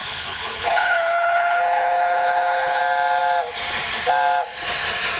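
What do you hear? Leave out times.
A steam locomotive.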